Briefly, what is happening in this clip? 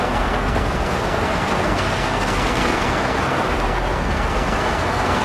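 Dense, distorted industrial noise drone from a Bastl MicroGranny sampler and Make Noise Strega played live through a Boomerang looper and effects pedals.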